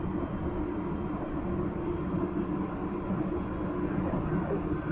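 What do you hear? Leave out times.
Nankai 1000 series electric train running at speed, heard from inside the car: a steady rumble of wheels on rail, with a few short knocks.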